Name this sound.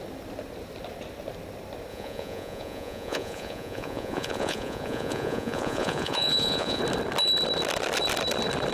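bicycle horn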